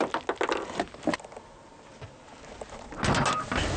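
Gear being handled in the back of an SUV. Quick sharp knocks and clicks come first, then a quieter stretch, then a loud cluster of knocks and rustling about three seconds in, followed by a steady hiss.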